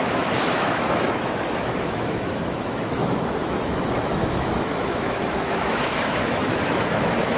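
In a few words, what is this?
ocean waves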